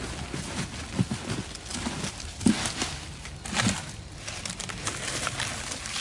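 Dry leaf litter and soil rustling and crunching in irregular strokes as gloved hands scrape and pull debris away from the base of a cycad trunk.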